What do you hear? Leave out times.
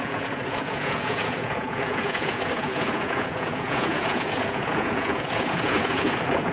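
Underground coal-mining machinery running.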